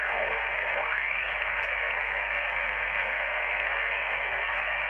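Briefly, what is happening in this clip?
ICOM IC-718 HF transceiver's speaker giving out steady band-noise hiss on the 20-metre band in upper sideband, with the preamplifier switched off, as the tuning knob is turned down the band.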